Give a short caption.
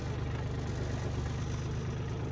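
Jinma tractor's diesel engine running steadily.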